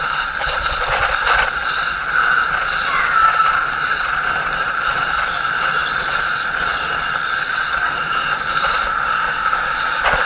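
Steady rolling noise of a bicycle ride along a paved lane, with a couple of brief knocks, one about a second in and one near the end.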